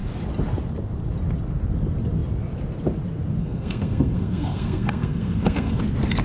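Wind buffeting the microphone with a steady low rumble. About halfway through, a run of sharp, irregular clicks and knocks starts.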